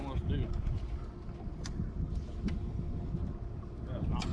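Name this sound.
trolling motor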